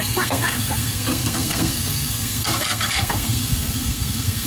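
Meat sizzling on a Blackstone flat-top griddle, with a few short scrapes and taps of the large metal spatula on the cooktop, the loudest about three seconds in.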